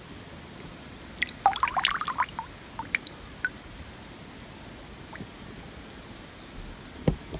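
Small splashes and drips of shallow stream water as a hand moves pebbles under the surface: a quick cluster about one and a half seconds in, a few single drips after, and more splashes near the end.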